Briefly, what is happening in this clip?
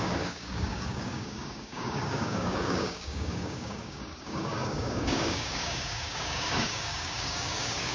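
Carpet-cleaning extraction wand spraying and sucking water from the carpet through its vacuum hose: a steady rushing hiss that swells and dips with each stroke.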